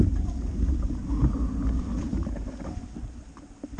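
Wind rumbling on the bike-mounted camera's microphone, with tyres rolling on a dirt road, as a bicycle is ridden. The noise fades steadily over the few seconds, with a few faint clicks.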